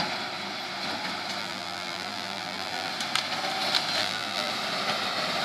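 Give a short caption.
HELI ZL35E wheel loader's diesel engine running under load as it pushes through brush, with branches and small trees snapping and cracking again and again.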